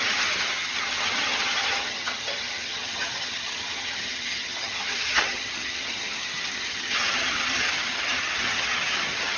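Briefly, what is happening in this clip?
Battery-powered toy train running on its track.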